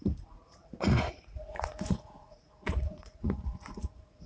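Footsteps crunching irregularly on dry soil and stubble, with knocks from the phone being handled. A few faint held tones sound in the background.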